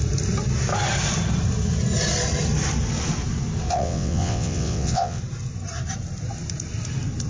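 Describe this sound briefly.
Hot water poured from a metal pot into a glass French press of herbal tea leaves.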